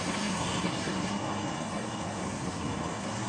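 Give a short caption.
Detroit Diesel engine running steadily under load, driving a large circular sawmill blade as it cuts through a pine log.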